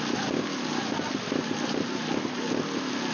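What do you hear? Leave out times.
Trial motorcycle engine blipped in short irregular bursts, with many sharp clicks and knocks as the bike is worked over rough ground.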